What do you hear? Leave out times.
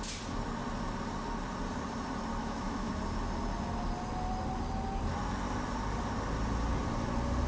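British Rail Class 142 Pacer railbus with its original Leyland TL11 diesel engines running at a brief station stop.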